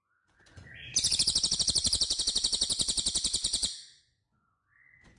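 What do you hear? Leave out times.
Cililin bird singing in six long bursts of rapid, tightly packed high-pitched notes.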